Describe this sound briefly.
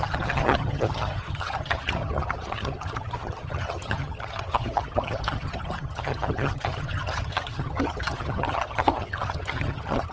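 Sea kayak being paddled on calm sea: paddle blades dipping and water splashing and trickling along the hull, with a low wind rumble on the microphone.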